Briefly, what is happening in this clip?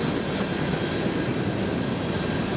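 Freight train of coal hopper cars rolling past: a steady rumble and clickety-clack of steel wheels over the rail joints, with faint high wheel squeal.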